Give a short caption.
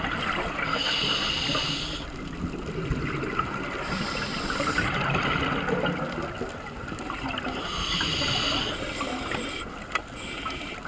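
Scuba regulator breathing underwater.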